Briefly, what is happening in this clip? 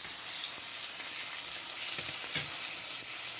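Split dried salted fish frying in shallow oil in a non-stick pan.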